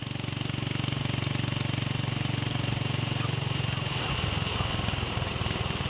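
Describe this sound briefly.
Ural sidecar motorcycle's flat-twin engine running, heard from the sidecar.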